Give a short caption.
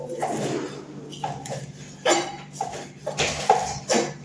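Kitchen knife chopping green bell pepper on a wooden chopping board: repeated irregular knocks of the blade on the board. A low steady hum runs underneath.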